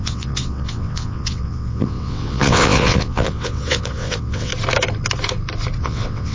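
Plastic cable connectors and a fishfinder unit being handled by hand: a run of small clicks and rattles, with one louder clatter a little over two seconds in and a smaller one near the end, over a steady low hum.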